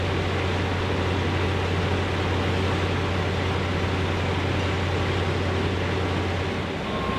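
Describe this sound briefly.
Steady diesel engine drone from heavy track-work machinery.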